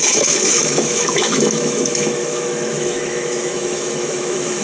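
Choppy water splashing and sloshing against the boat, with a few sharper splashes in the first two seconds over a steady hum.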